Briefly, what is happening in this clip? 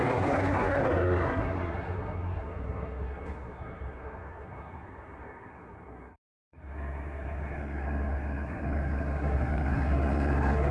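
Heavy diesel trucks driving past one after another, their engines running loud and low, swelling and fading with each pass.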